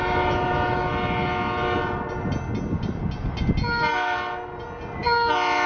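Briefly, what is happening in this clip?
Railroad grade-crossing bell ringing steadily with the crossing activated for an oncoming train.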